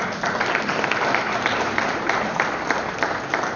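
Audience applauding, with one nearby clapper's sharp claps standing out at about three a second. The applause dies down near the end.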